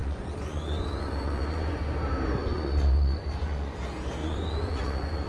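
Technical Park Street Fighter pendulum ride in motion: a deep mechanical rumble swells with each swing of the arm, about every three and a half seconds. A high whine glides up and holds twice.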